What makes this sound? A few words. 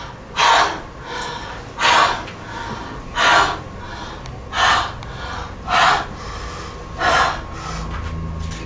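breathing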